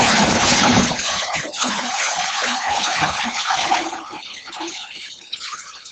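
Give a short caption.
Grain-mash wash poured into a 5-gallon fermenting bucket.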